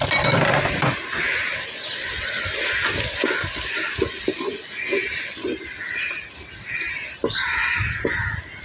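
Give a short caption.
Chopped tomatoes and coriander sizzling in a metal pot as a wooden spoon stirs and scrapes through them. A few sharp knocks come a little past the two-thirds mark.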